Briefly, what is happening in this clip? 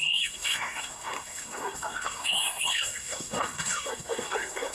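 Chickens clucking in a run of short low notes.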